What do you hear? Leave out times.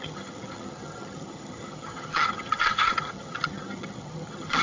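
Nerf foam-dart blasters firing in a backyard battle.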